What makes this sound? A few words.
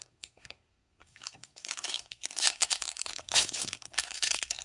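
card pack wrapper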